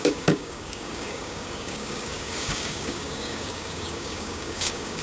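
Honeybees buzzing steadily over an open hive. Just after the start come two sharp knocks a quarter second apart, the hive tool knocking against the wooden frames.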